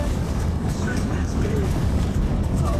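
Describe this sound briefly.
Holden Commodore station wagon driving on a gravel road, heard from inside the cabin: a loud, steady low rumble of tyres on gravel and road noise.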